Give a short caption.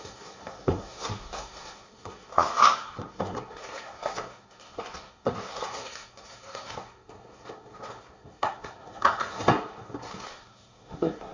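Cardboard hobby box being handled and foil-wrapped trading-card packs crinkling and rustling as they are pulled out and set down, in irregular bursts with sharp clicks.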